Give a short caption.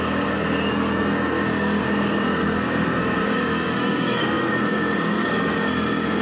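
Side-by-side UTV's engine running at a steady speed, an even drone with no revving.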